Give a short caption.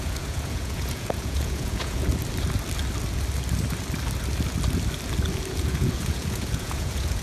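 Steady rain falling, an even hiss over a low rumble, with scattered sharp ticks of single drops.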